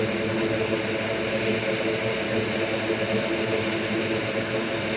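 Hot air rework station blowing steadily, a whirring hiss over a low hum, while it heats a small surface-mount resistor to desolder it.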